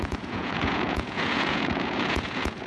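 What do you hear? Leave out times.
Fireworks display.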